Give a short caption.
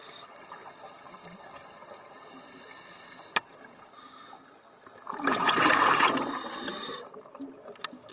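Scuba regulator breathing heard underwater.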